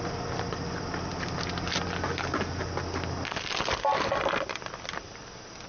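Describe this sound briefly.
Clinks, knocks and rattles of metal camp cookware and utensils being handled.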